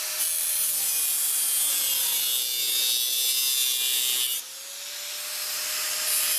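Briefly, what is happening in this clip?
Electric angle grinder with an abrasive cutting disc cutting the sheet-metal inner panel of a car door, in several passes: a high motor whine that sags in pitch whenever the disc bites, under a harsh cutting screech.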